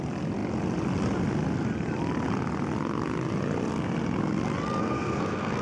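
A stream of motorcycles, mostly big cruisers and touring bikes, riding past one after another at low speed, their engines making a continuous low, dense drone. About five seconds in, a horn starts a long steady note.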